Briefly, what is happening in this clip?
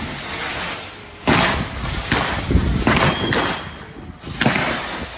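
Fireworks display.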